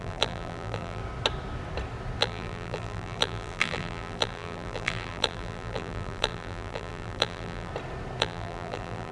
Poznam, Mateckiego str, apartment building, underground parking lot - automatic door mechanism
ticking of a automatic door opener. the cracking comes from the planks of the door that had been in the sun and were cooling down.